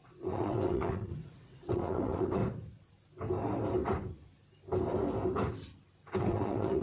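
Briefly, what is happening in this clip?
Samsung front-loading washing machine in its wash cycle.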